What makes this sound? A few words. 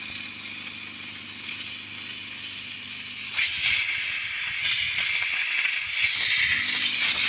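steam cleaner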